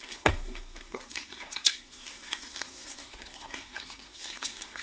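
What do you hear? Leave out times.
Close-miked chewing and biting of food.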